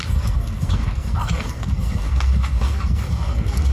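Horses' hooves cantering on a sand arena surface, heard as irregular soft thuds and clicks over a steady low rumble.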